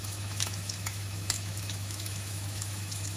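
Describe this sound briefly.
Minced-meat cutlets frying in oil in a frying pan over medium heat: a steady sizzle with many small pops and crackles, over a steady low hum.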